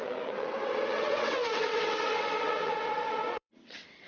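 Formula One car engine running at high revs in a tunnel, a high steady note whose pitch drops about one and a half seconds in as the car passes. The sound cuts off abruptly near the end.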